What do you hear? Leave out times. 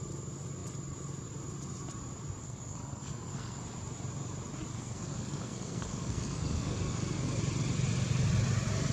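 Motor vehicle engines running nearby with a steady low hum.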